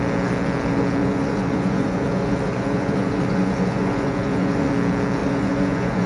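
A steady machine hum with several fixed pitches under a constant hiss, unchanging throughout.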